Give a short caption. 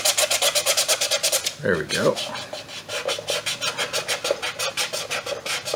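A hand rubbing fast back and forth over a painted plastic stormtrooper armor piece, wiping and smearing the black paint to weather it: a rhythmic rasp of quick strokes.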